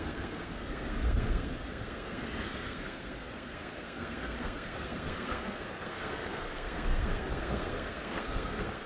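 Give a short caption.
Sea waves washing and breaking against the foot of rocky sea cliffs: a steady wash of surf.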